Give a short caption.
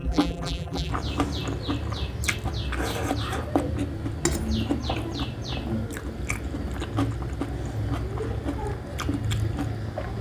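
Close-up chewing and slurping of stir-fried vegetable chow mein noodles, with sharp clicks of a fork against a steel plate.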